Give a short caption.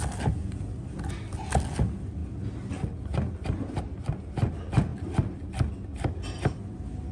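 A large knife chops through a block of raw fat on a wooden cutting board.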